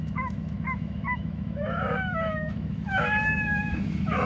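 Hound puppy whining: three short high yelps, then three longer drawn-out whines that slide down in pitch, over a steady low hum.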